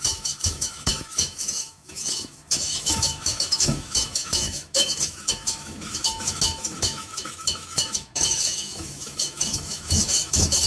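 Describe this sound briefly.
Wire whisk beating egg and sugar by hand in a stainless steel pot, the wires clicking and scraping against the metal at a quick, steady rhythm, with a few brief pauses.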